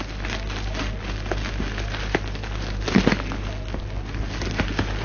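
Bubble wrap and plastic packing tape crinkling and crackling as a parcel is pulled open by hand. A single louder, sharp crack comes about two and a half seconds in.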